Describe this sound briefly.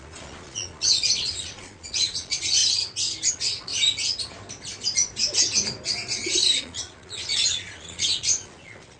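Small birds chirping in rapid, busy bursts that come in clusters with quieter stretches in between, over a steady low hum.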